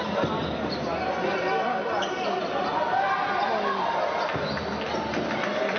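A basketball being dribbled on a hardwood court, with players' shoes on the floor, under a steady background of voices in the arena.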